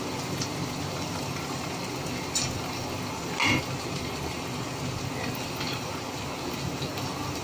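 Okra curry cooking in a kadai over a gas burner: a faint steady hiss, with a light tap about two and a half seconds in and a sharper clink at the pan a little after three and a half seconds.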